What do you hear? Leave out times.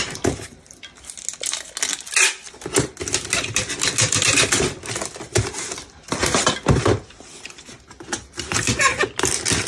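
Cardboard boxes being handled and folded, with packing tape pulled off a handheld tape gun dispenser in short tearing runs and pressed down along the box seams. The sound comes in bursts of rustling, clicks and knocks separated by brief pauses.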